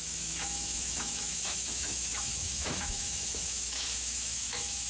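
A press bearing down on a brake booster's sheet-metal can half to push out its seal: scattered sharp clicks and creaks, about eight of them, the loudest about three seconds in, over a steady hiss. The can is flexing under the load rather than the seal giving way.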